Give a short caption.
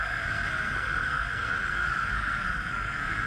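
Zip-line trolley wheels running fast along a steel cable, a steady high whine, over the low rumble of wind on the microphone.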